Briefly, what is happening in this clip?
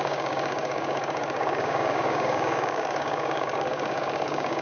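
Small motorbike engine pulling a tuk-tuk passenger trailer, running steadily.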